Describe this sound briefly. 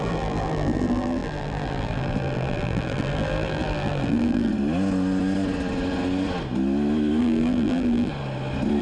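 Dirt bike engine under hard riding, its pitch climbing and falling over and over as it accelerates and backs off.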